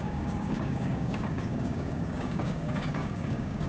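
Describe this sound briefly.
A train running with a steady rumble and its wheels clicking over rail joints.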